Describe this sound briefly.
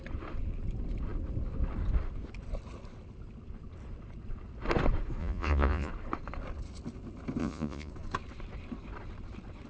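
Wind rumbling on the microphone over choppy open sea from a small boat.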